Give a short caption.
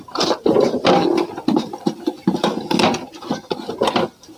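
Hands pushing and working an air filter element into the plastic airbox of a 70cc motorcycle: irregular rubbing, scraping and small knocks.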